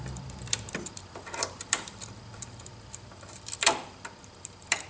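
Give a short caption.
Small metallic clicks and taps as curved copper wire ends are hooked onto the terminal screws of a duplex electrical outlet and the outlet is turned in the hands.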